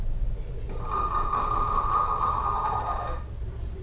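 A long audible breath out through the mouth or nose by a person holding a seated forward fold. It is a breathy rush that starts about a second in and lasts about two and a half seconds.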